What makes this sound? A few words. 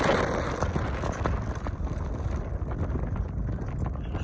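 wind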